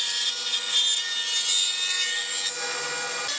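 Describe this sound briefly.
A table saw runs and rips pine boards lengthwise, its motor humming steadily under the hiss of the blade in the wood, across several abrupt cuts.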